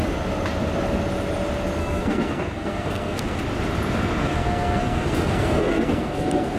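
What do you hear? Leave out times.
Keikyu New 1000 series commuter train running, heard from inside the car: the Toyo IGBT-VVVF inverter motor whine rises slowly in pitch as the train gathers speed. Under it is a steady wheel and track rumble, with a few sharp clacks over rail joints.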